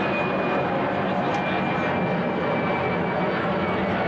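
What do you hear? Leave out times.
Jet aircraft passing low overhead.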